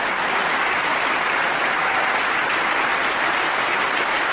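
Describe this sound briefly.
Audience applause in a large concert hall.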